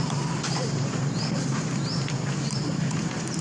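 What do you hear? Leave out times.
Outdoor ambience.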